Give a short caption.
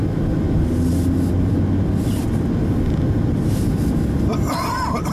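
Steady engine and tyre noise heard from inside a moving Opel Astra coupé cruising along a road.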